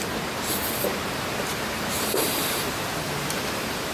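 Eating shrimp noodles with chopsticks: two short hissy slurps, with small sharp clicks of chopsticks on the plate, the loudest about halfway through, over a steady background hiss.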